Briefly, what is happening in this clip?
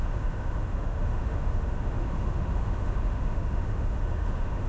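Steady low drone of a semi truck's diesel engine and road noise heard from inside the cab while driving, unchanging throughout with no distinct events.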